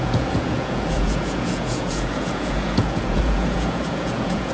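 Stiff-bristled brush scrubbing liquid starch into cotton twine wound around a pencil: runs of quick, scratchy brush strokes, with a small tap about two and a half seconds in.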